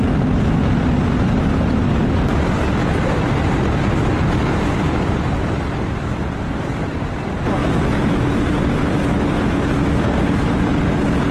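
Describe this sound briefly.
Matchstick factory machinery running: a loud, steady mechanical din, with a low hum in places.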